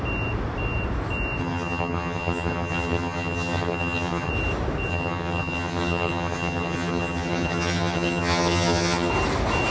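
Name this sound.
warning beeper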